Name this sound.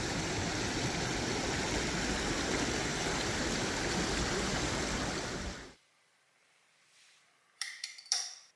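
stream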